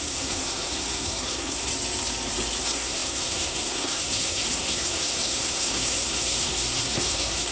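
Sliced smoked sausage sizzling as it browns in a skillet, a steady hiss, with a couple of light clicks of a utensil against the pan near the end.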